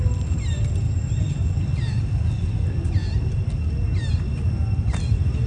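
Outdoor ambience: a steady high insect drone over a low wind rumble, with short chirping calls that fall in pitch, about one a second, and a single sharp click a little after four and a half seconds in.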